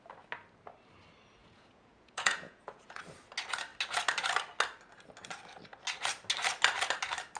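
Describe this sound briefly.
Hard plastic pieces of a Trixie level 2 dog strategy game clicking and clattering as a dog noses at the sliders, cones and lids to get at hidden treats.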